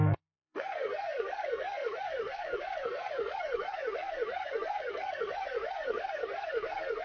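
Ambulance siren in a rapid yelp, its pitch sweeping up and down about three times a second.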